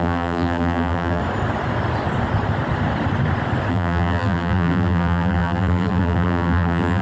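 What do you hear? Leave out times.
Steady low rumble of a passing vehicle.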